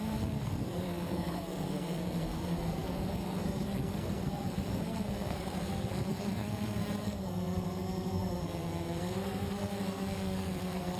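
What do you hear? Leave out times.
Blade 350 QX quadcopter's four brushless motors and propellers running in flight, a loud steady buzzing whine heard from the camera on the craft.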